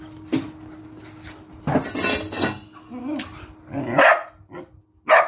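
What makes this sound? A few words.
dog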